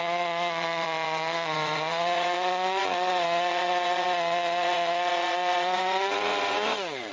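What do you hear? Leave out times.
Gas chainsaw revving up and cutting through a walnut trunk at full throttle.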